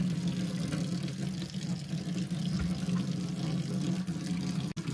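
Water running from a tap into a stainless steel kitchen sink, splashing steadily as the basin is scrubbed, with a momentary break near the end.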